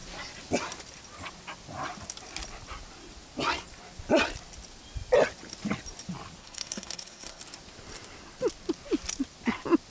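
Dog barking in play, with a few sharp barks around the middle and a quick run of short, falling yips near the end.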